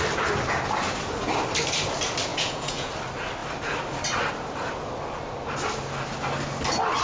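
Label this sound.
dog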